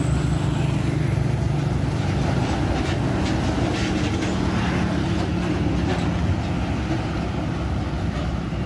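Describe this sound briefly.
Heavy diesel trucks driving past on a busy road, their engine and tyre noise a steady low rumble.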